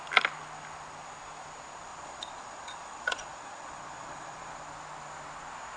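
Savage Model 10 bolt-action rifle being handled between shots: two sharp metallic clicks about three seconds apart, with a couple of faint ticks between them.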